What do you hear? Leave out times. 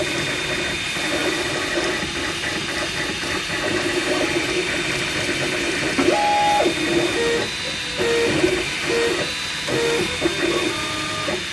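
MakerBot Replicator 2 desktop 3D printer printing in PLA: its stepper motors whine in short tones that jump in pitch as the extruder head moves back and forth, over a steady fan hum.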